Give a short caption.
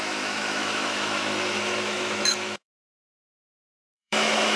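Countertop blender motor running steadily while blending a thick egg-yolk batter.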